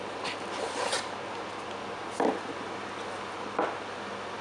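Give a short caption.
A cardboard CD album box and its photobook handled and set down on a wooden table.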